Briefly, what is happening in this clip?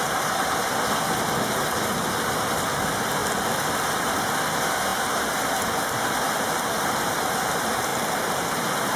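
Heavy rain falling steadily in a thunderstorm downpour: an even, unbroken hiss.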